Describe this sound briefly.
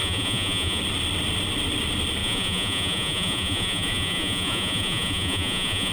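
Steady rush of air inside an indoor vertical wind tunnel (freefall simulator), the fan-driven airflow blowing past the camera microphone, with a high hiss over a low rumble.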